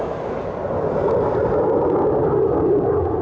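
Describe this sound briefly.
F-35 fighter jet's engine roar, growing steadily louder as the jet approaches.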